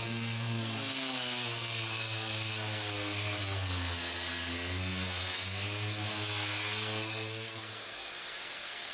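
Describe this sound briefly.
Bosch random orbital sander with a vacuum cleaner attached for dust extraction, both running while the sander works body filler; the motor hum wavers in pitch as the pad is pressed on and moved.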